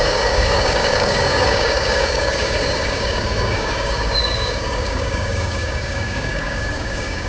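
A steady low rumble with a constant mechanical hum, from a motor running without change.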